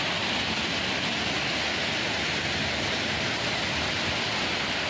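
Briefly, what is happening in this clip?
Sea surf breaking and washing up a sandy beach, a steady rushing wash with no single wave crash standing out.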